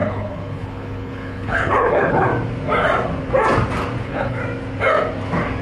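Dog barking in short, separate barks with brief gaps between them.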